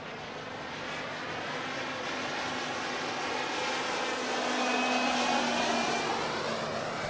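Radio-controlled Embraer 312 Tucano scale model aircraft flying past in formation, their engines and propellers swelling to a peak about five seconds in and then fading as they pass, with a faint high whine in the latter half.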